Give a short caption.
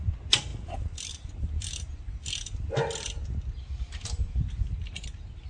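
Ratchet wrench on a long extension clicking in short, irregular strokes as a spark plug is worked loose from a Ford 289 V8, over a low rumble.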